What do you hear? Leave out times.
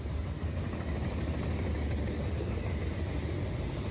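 Mixed freight cars of a manifest train rolling past at close range: a steady rumble and clatter of steel wheels on rail.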